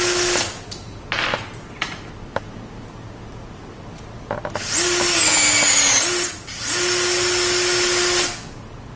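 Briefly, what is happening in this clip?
Brushless motor of a cordless rivet tool running through three cycles.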